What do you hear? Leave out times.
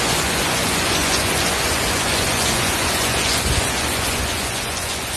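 Heavy rain pouring steadily onto wet pavement.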